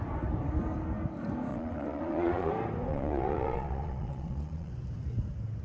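Car engine holding a steady note, then revving up with a rising pitch between about two and three and a half seconds in, over a steady low rumble.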